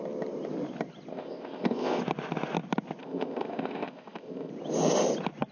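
Handling noise from a camera rig being set up: scattered clicks and knocks, with two breathy gusts, one about two seconds in and one near the end.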